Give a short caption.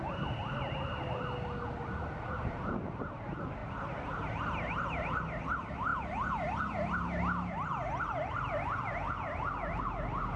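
Siren of a military motorcade escort wailing in a rapid yelp, quickly rising and falling over and over.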